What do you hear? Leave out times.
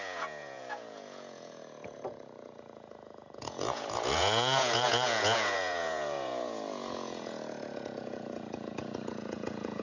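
Stihl 070 two-stroke chainsaw held at high revs.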